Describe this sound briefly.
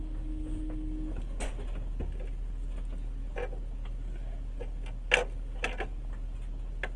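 Steady low hum of a passenger train carriage standing at a station.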